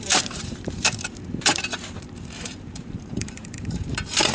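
A shovel digging into dry, sandy, gravelly dirt: three sharp scrapes about two-thirds of a second apart, then a longer scrape near the end.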